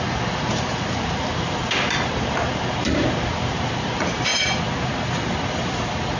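Dishes and tableware being set down on a table: a few light clinks, a sharp knock about two and a half seconds in that is the loudest, then a short ringing clink.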